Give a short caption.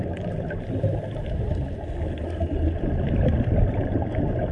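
Underwater sound from a scuba diver's camera.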